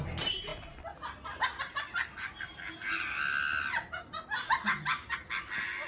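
Pomeranian puppies yipping and squealing: a run of short high-pitched cries in quick succession, with one longer squeal about two and a half seconds in.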